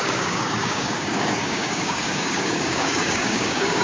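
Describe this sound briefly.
Steady rush of water falling into a swimming pool, with faint voices of people in the background.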